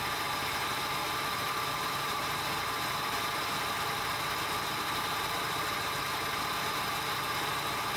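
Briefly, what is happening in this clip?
Ford Explorer engine idling steadily, heard from underneath the truck, running so that the freshly filled 5R55W automatic transmission circulates its fluid for a level check at the pan plug.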